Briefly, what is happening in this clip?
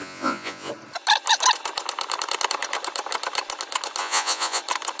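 Kitchen knife chopping on a plastic cutting board: scattered soft cuts through daikon leaves.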